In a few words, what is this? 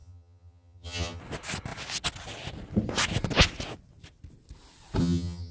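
handling noise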